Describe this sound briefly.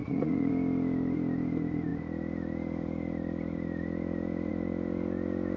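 Supermoto motorcycle engine at cruising speed, heard from the rider's seat.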